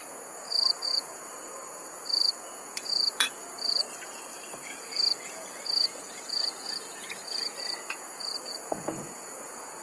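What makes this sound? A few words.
cricket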